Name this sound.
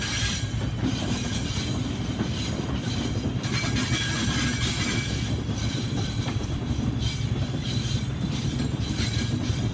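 diesel locomotive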